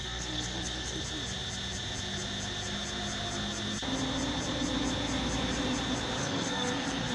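Insects chirring in a steady, evenly pulsing rhythm, with a few short squeaks about half a second in. After an abrupt cut about three and a half seconds in, a steady low drone like a distant engine joins and the sound gets a little louder.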